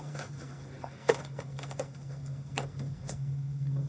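Light clicks and scuffs of a micro quadcopter's plastic frame and propellers being wiggled out of dense foam packing, one sharper click about a second in. A steady low hum runs underneath.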